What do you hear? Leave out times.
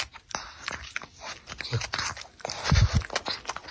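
Boston terrier crunching and chewing a bite of crisp food held out in a hand, a run of short crunches and wet chewing clicks.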